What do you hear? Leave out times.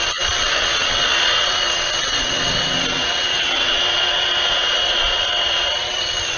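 DeWalt DCG416 20V cordless angle grinder with a 40-grit flap wheel stripping paint and rust off a metal post.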